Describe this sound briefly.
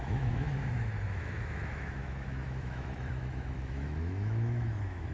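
Cars and pickup trucks driving across a railroad grade crossing, their engines pulling away over a steady road rumble.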